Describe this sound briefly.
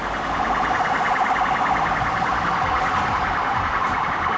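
Emergency vehicle sirens.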